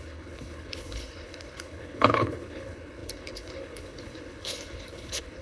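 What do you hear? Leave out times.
Small clicks and rattles of a cordless drill, loose screws and a drill bit being handled.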